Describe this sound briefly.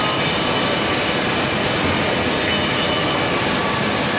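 Hydraulic machinery running: a steady, even mechanical noise with faint high whining tones held level throughout.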